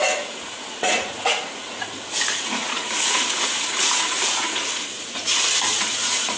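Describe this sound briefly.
A ladle stirring and scraping thick masala with freshly added gram flour in a stainless-steel kadai, the masala sizzling.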